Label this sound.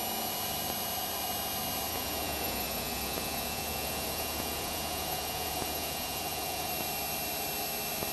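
airplane engine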